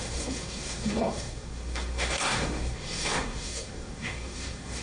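Handling noise of a phone camera being picked up and repositioned: rubbing and rustling with a few knocks, the loudest a sharp click about two and a half seconds in.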